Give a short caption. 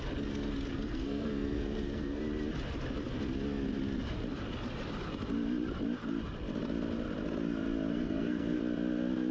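Motorcycle engine revving up and down continuously, its pitch rising and falling as the throttle is worked.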